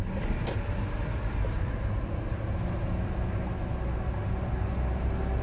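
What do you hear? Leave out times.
A car driving slowly, heard from inside the cabin: a steady low engine and road rumble whose pitch wavers as it moves.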